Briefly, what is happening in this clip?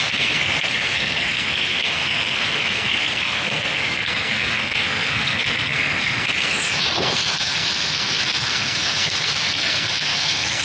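Torrential rain pouring steadily onto hard paving, a dense, even hiss with no let-up.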